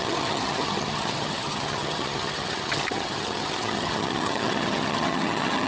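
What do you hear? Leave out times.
An off-road 4x4's engine working as it drives up a muddy track, its note heard in two spells.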